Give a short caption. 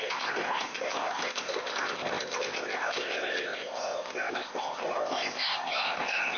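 Rapid paintball marker fire from many guns across the field, sharp pops coming in fast continuous strings, with voices calling out over it.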